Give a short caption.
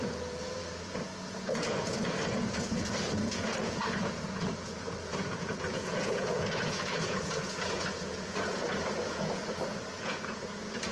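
Komatsu PC200-6 hydraulic excavator's diesel engine running under load while its bucket scrapes and pushes broken concrete and stone rubble.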